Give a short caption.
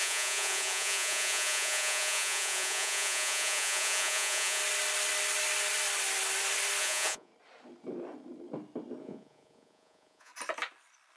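Table saw running with its blade cutting slots in wood for a joint.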